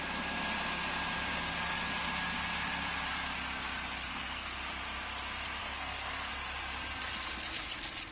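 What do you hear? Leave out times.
A Berco snow blower's small petrol engine and its impeller running under load, pushed by a John Deere Gator through heavy, wet snow. A steady engine sound with a whine over it.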